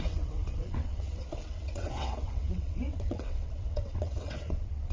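A spoon stirring chicken curry in an aluminium pot, with irregular scraping and clicking against the metal, while the curry sizzles over a wood fire.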